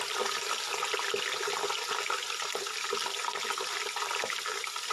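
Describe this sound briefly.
Raw mutton pieces frying in hot oil in a steel pot.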